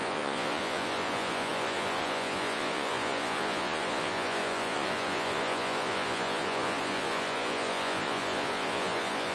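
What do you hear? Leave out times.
Small waterfall cascading over rocks into a pool: a steady, even rush of falling water.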